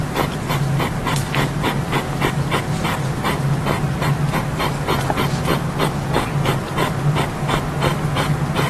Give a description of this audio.
World Listening Day, Bonaforth, Hedgehogs love, fire